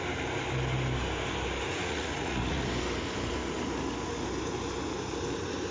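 Massey Ferguson 240 tractor's three-cylinder diesel driving a thresher that is threshing sesame plants: a steady drone of engine and threshing drum. The low rumble briefly swells about a second in.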